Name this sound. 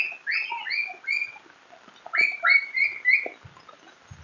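animal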